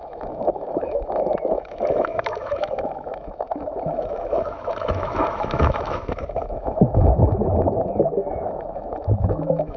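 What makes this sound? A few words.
underwater water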